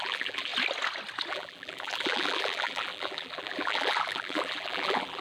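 Seawater splashing and trickling among intertidal coral rocks, an uneven rush broken by many small splashes.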